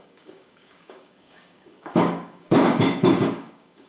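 A short clatter at the breakfast table, three or four sharp knocks about half a second apart with a faint swelling sound just before them, like a spoon or plastic tub knocked against the wooden tabletop. A few faint light ticks come before it.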